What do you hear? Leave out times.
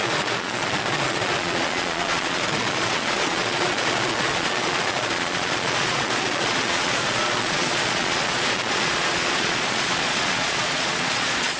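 Steady machinery noise of plastic bag-making machines on a factory floor: an even hiss over a low hum.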